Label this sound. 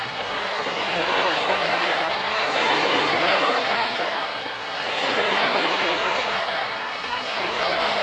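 waves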